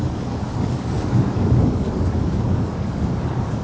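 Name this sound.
rain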